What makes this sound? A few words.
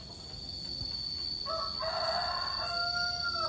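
rooster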